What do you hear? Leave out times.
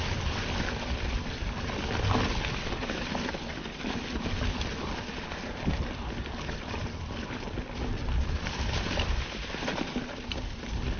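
Mountain bike rolling along a forest singletrack covered in fallen leaves: tyre noise over the leaves, with frequent knocks and rattles from the bike over roots and bumps. Gusts of wind buffet the camera microphone as low rumbles.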